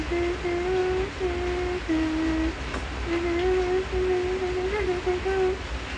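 A woman humming a tune softly with her mouth closed, a string of short held notes with a brief pause about two and a half seconds in.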